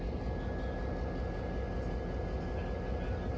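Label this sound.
diesel locomotive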